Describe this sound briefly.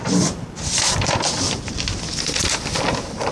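Large pages of an old bound newspaper volume being turned by hand, the newsprint rustling in several short bursts.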